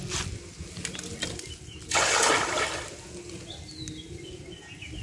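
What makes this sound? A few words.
cast net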